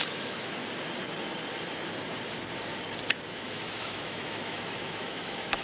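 Steady outdoor wind-and-surf ambience with three sharp metallic clicks about three seconds apart, from a cigarette lighter being flipped open and struck.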